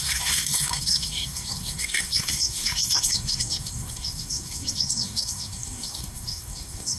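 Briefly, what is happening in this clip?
Wild birds chirping and calling throughout, many short high notes.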